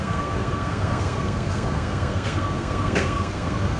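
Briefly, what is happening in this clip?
Stationary automated people-mover car (Mitsubishi Crystal Mover Skytrain) standing at the platform with its doors open.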